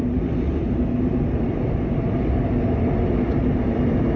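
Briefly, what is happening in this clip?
Subway train running, heard from inside the car.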